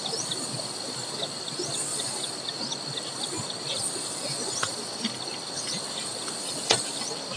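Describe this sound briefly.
Steady high insect chorus.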